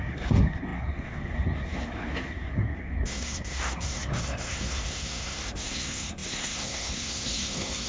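Graco Ultra Max II 490 airless paint sprayer gun, fitted with a 310 fine-finish tip at three-quarter pressure, spraying paint: a loud, high, even hiss that starts about three seconds in, breaks off briefly a few times, then runs steadily. A low thump comes near the start.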